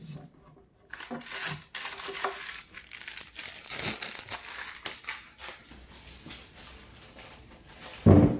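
Plastic packaging crinkling and rustling as drawer hardware is unwrapped and handled, then two knocks near the end.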